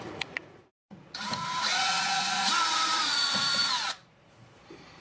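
Cordless drill-driver motor whining for about three seconds as it drives a screw into a fuse block terminal, its pitch shifting a few times before it stops suddenly.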